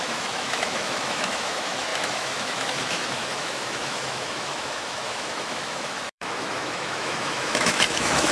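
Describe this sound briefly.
00 gauge model trains running on a layout.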